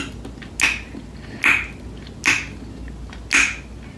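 Finger snapping: a series of about six sharp snaps, roughly one a second, reacting to the spicy heat of a just-bitten jalapeño popper.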